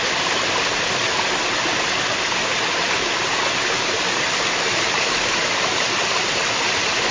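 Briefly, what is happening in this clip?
Steady rushing water of a waterfall, an even hiss with no other sounds standing out.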